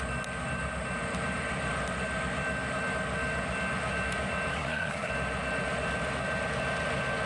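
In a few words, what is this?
train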